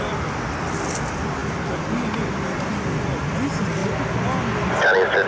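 Steady low rumble of distant jet airliner engines, which about four and a half seconds in gives way abruptly to a louder, wavering whine from the engines of a Boeing 787 on final approach.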